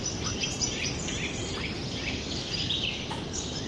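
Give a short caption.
Outdoor ambience: a steady low noise with many short, high chirping calls over it, such as birds and insects.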